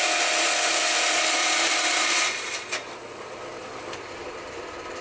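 Vertical band saw cutting 16-gauge sheet steel: a loud, steady rasp with a hum. It stops suddenly about two seconds in as the blade leaves the cut, and the saw then runs on much quieter, with a single click soon after.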